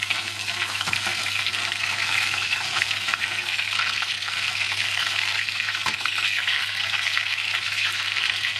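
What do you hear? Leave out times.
Hot oil sizzling and crackling steadily as squares of chicken-topped bread deep-fry in a pot, over a steady low hum.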